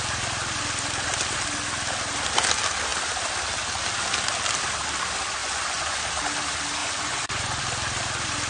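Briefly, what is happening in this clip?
Water rushing and swirling steadily in a whirlpool.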